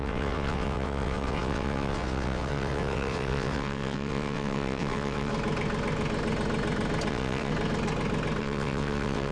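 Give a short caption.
Branson compact tractor's diesel engine running steadily as the tractor drives.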